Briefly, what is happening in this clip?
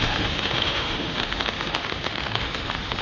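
Steady rain: an even hiss with many close drops ticking sharply.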